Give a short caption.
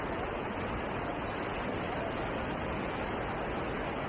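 Steady rushing of surf washing onto a sandy beach.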